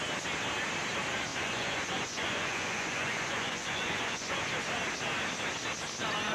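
Loud, steady hiss of static-like noise with a few brief dips, and faint wavering tones near the end.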